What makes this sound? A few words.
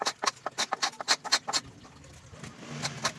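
hand plane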